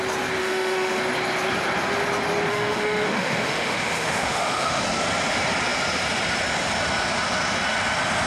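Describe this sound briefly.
Boeing 767-300ER's twin turbofan engines spooling up for takeoff.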